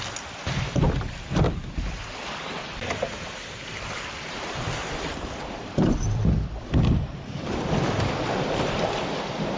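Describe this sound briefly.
Small waves washing onto a shingle shore, with wind buffeting the microphone.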